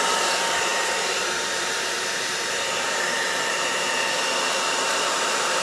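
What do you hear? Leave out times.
Hand-held hair dryer running steadily on the wet acrylic pour paint, blowing it out across the canvas, with a thin steady whine over its rush of air.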